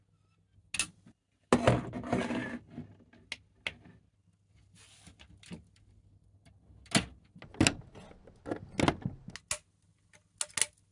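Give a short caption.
LEGO Technic plastic parts being handled and clicked together, a string of sharp clicks and rustles.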